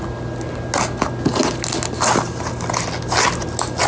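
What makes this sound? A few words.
slime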